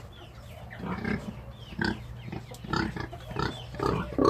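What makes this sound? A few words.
pig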